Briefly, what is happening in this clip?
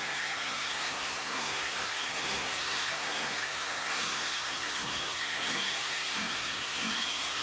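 Steam tank locomotive Gothenburg letting off a loud, steady hiss of steam.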